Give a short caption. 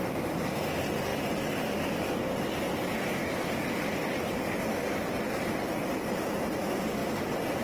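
High-intensity torch running steadily, its flame playing against a composite block, with a constant loud rush of burning gas.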